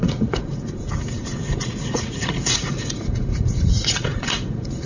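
A Pokémon card booster pack and its cards being handled: soft crinkling of the foil wrapper and crisp clicks of cards slid and flicked, with a few sharper clicks in the second half.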